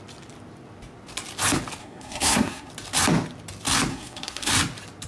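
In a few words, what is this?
knife chopping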